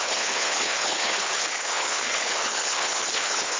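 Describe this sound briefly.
Plasma cutter arc cutting through a steel car wheel rim.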